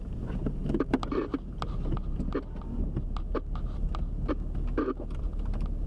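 Rain pelting a car in a severe thunderstorm: irregular sharp taps on the windshield and body over the steady low rumble of the car driving in wind.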